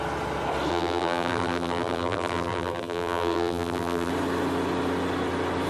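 Loaded ten-wheel truck's diesel engine running, heard from inside the cab, its pitch shifting about half a second in and again just under three and a half seconds in as the revs change.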